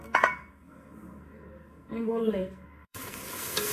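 A brief clatter about half a second in, then, after a cut near the end, meat for kacchi biryani sizzling as it is stirred in an aluminium pot, a steady hiss with small crackles.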